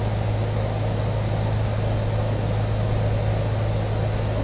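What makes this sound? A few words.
room tone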